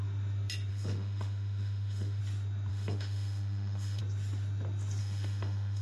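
A hand rubbing ghee into flour in a stainless steel bowl: soft crumbling and scraping, with a few light clicks against the bowl's metal side. A steady low hum runs underneath throughout.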